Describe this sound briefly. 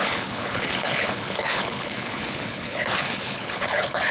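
Spaghetti being tossed through sizzling tomato sauce in an electric skillet with a wooden spoon: a steady sizzle with irregular scrapes and clicks of the spoon against the pan.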